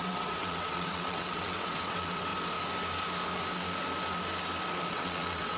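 Steady drone of a tour boat's engine and propeller heard from the stern, with a low hum, a thin steady whine above it and the hiss of the churning wake.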